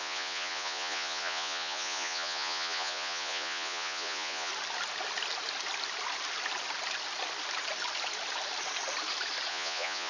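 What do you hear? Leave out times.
Shallow rocky creek flowing over and between stones: a steady, even rush of water.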